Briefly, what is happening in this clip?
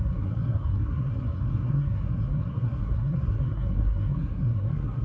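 Steady low rumble and hum of a locomotive heard from inside its cab.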